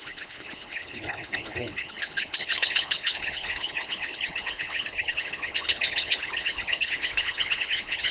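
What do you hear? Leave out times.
Chorus of insects.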